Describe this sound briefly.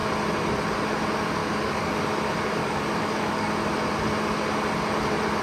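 Lane No. 1 circular sawmill running steadily.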